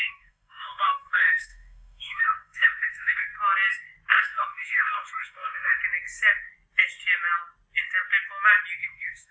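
A person talking continuously, the voice thin and narrow with almost no low end, as if heard through a telephone or small speaker.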